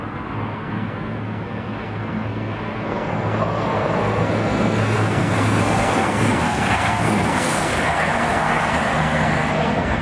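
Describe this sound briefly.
A train approaching and passing at speed.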